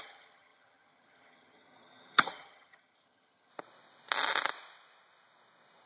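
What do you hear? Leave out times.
Roman candle firing shot after shot: a sharp pop.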